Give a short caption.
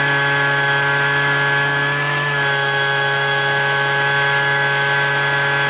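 A backpack leaf blower and four shop vacuums running together, pulling air through a 4-inch corrugated hose into a steel drum: a steady whine with several pitches at once.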